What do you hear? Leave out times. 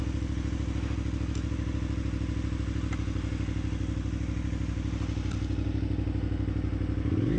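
KTM 990 Adventure S's V-twin engine running under way.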